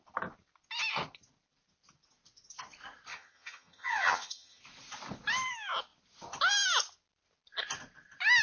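A baby kitten mewing: a faint short mew about a second in, then four high, thin mews spaced a second or so apart, each rising and then falling in pitch.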